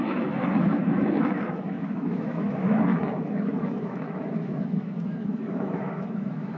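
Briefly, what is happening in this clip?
A Eurofighter Typhoon jet fighter flying over, the noise of its twin EJ200 turbofans.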